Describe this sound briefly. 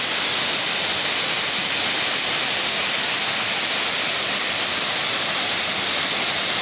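Steady rush of water from small cascades pouring over boulders and rock slabs in a rocky stream.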